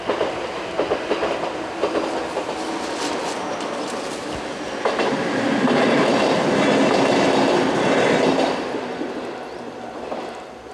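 A two-car JR 103-series electric train passing, its wheels clicking over the rail joints. The train grows loudest about six to nine seconds in, then fades away.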